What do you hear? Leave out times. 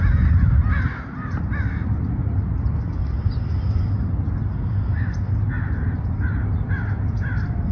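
Crows cawing in repeated runs of several quick caws, with pauses between runs, over a steady low rumble.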